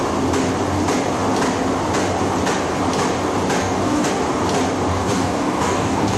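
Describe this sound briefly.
Paper bag making machine running.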